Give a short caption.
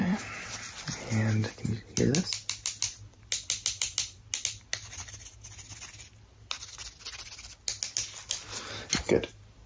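Rapid runs of sharp clicks and taps close to the microphone, as thin wooden sticks are clacked and tapped together by gloved hands, with brief pauses between runs.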